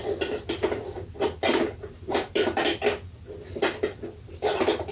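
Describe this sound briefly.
Irregular clicking, scraping and light clatter of small metal parts and a hand tool being worked by hand during lamp-cord reassembly.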